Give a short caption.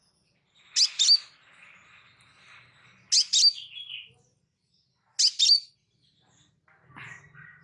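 Crimson sunbird calling: short, sharp, high-pitched chirps.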